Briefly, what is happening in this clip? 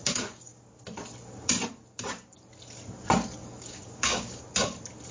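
A slotted metal spatula stirring a thick, wet filling of chicken, vegetables and condensed cream of mushroom soup in a large bowl.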